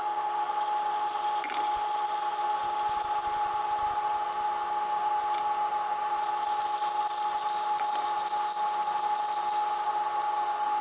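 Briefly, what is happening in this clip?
Hot water poured from a gooseneck kettle onto coffee grounds in a Hario V60 paper-filter dripper.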